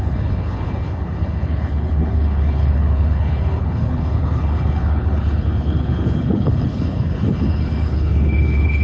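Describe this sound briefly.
Diesel locomotives running, a loud, steady low rumble.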